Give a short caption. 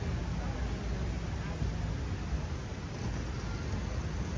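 Steady, even rushing noise with no distinct events.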